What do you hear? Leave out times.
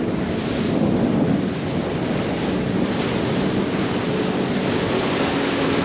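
Wind buffeting the microphone and water rushing around a RIB under way.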